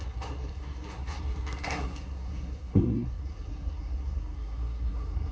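Heavy diesel construction machinery running with a steady low rumble, with scattered metallic clanks and two louder clanks that ring briefly, about two and a half seconds in and near the end.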